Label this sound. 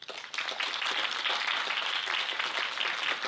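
audience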